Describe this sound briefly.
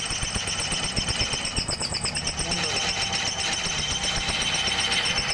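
A machine running steadily and loudly, a fast even rattle with a constant high whine over it.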